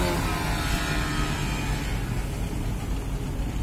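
Ship's engine running with a steady low rumble.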